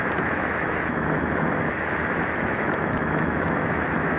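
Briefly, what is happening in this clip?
Steady rush of wind and the motor and propeller of an Old Fogey RC plane in flight, picked up by the tiny microphone of a Syma X5C camera mounted on the plane.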